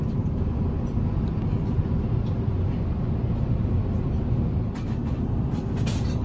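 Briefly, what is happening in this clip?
Airbus A350 cabin noise: the steady, dense rumble of the jet engines and the air around the fuselage, with a few light clicks now and then.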